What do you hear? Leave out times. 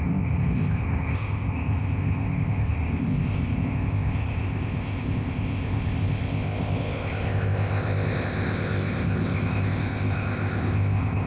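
Diesel locomotive of a freight train running with a steady low rumble, its headlight facing down the track.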